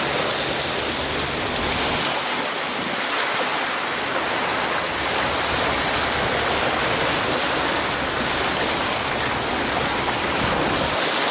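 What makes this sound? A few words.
sea waves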